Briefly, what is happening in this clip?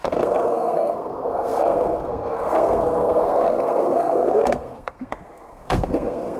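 Skateboard wheels rolling steadily over concrete and asphalt, broken again and again by the sharp snaps of ollies and the clacks of the board landing.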